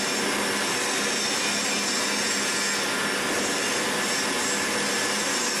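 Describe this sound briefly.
CNC roll turning lathe cutting grooves into a large metal roll: a steady, loud machining noise of the tool shearing off hot chips over the hum of the machine's drive, with a few steady tones running through it.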